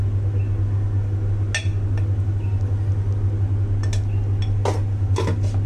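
A metal spoon scooping flour out of a glass jar, clinking against the glass a few times: four short, sharp clinks, with scraping between them. A steady low hum runs underneath.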